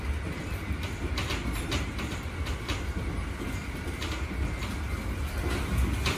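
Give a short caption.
Keio 7000 series electric train running along the line: a steady rumble of wheels on rail with scattered clicks over the rail joints.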